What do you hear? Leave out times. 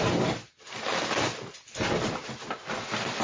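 Plastic bubble wrap rustling and crinkling as it is handled and pulled open, in several loud surges with short breaks between them.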